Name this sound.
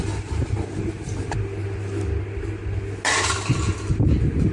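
plastic bottle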